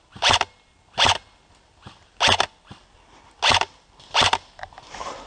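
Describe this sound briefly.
Airsoft rifle fired in single shots.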